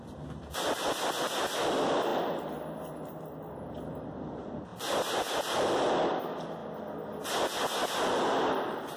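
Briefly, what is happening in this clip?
AR-15 rifles in .223 firing rapid strings of shots, several strings in a row, each string dying away in an echo.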